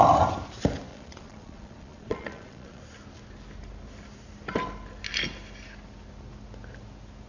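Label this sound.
transmission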